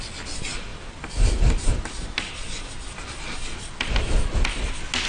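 Chalk writing on a chalkboard: faint scratching with light ticks of the chalk as words are written.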